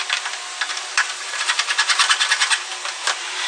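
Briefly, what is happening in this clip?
Hand ratchet clicking in quick runs as it is worked back and forth on a socket on an engine bolt, with a few sharper single clinks of metal.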